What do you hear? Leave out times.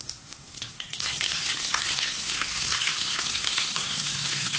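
Breaded potato cheese sticks deep-frying in hot oil.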